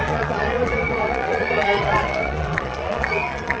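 Indistinct voices of a crowd of spectators talking and calling out together over a steady low hum.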